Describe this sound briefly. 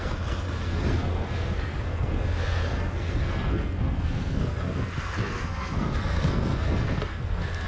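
Steady wind buffeting the microphone over small waves washing against the shoreline rocks.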